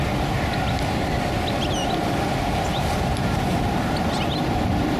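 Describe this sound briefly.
Scattered short bird chirps over a steady low rumble and hum.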